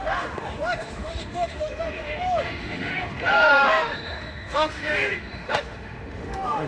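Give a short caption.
Sideline voices: spectators and players calling out across the field.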